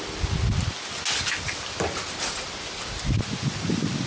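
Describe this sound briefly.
Self-adhesive window flashing tape being handled and pressed down across the top of a window.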